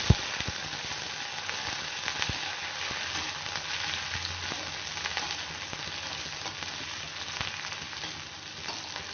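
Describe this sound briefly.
Chopped onion and curry leaves sizzling in hot oil in a kadai, stirred with a metal slotted spatula that clicks and scrapes against the pan.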